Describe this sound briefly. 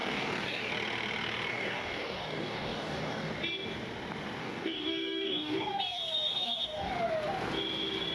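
Steady rushing outdoor background noise with indistinct voices.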